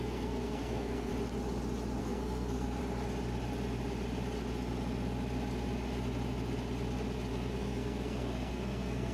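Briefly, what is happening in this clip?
Belarus MTZ-892.2 tractor's four-cylinder diesel engine running steadily at full throttle, heard from inside the cab. It is working hard pulling a trailed disc harrow through stubble.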